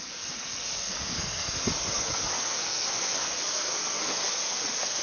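Steady rush of moving seawater that grows louder over the first second or so, with wind gusts buffeting the microphone low down.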